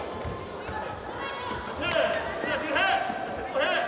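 Taekwondo sparring bout: footfalls and thuds of the fighters on the foam mat, with short sharp shouts repeating about every half second in the second half.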